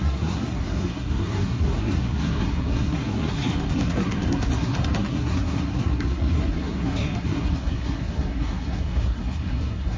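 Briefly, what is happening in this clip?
CSX freight cars rolling slowly past close by: a steady low rumble of steel wheels on the rails.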